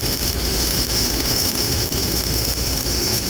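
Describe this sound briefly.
Shielded metal arc (stick) welding with an E7018 electrode, the arc sizzling steadily as a cover pass is run along a horizontal groove weld.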